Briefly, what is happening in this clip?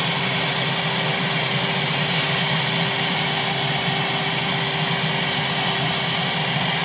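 Marine One presidential helicopter's turbine engines running on the ground.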